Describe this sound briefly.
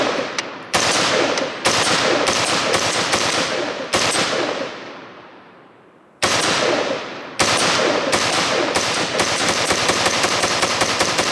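HM Defense HM15 Commander MB5 AR-15 rifle firing semi-automatic shots, each with a long echo: a slower uneven run of shots, a pause.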